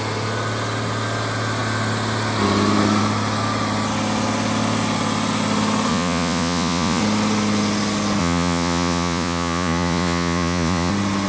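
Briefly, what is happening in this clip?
Case IH Magnum 290 tractor's six-cylinder turbo-diesel engine running as the tractor drives around.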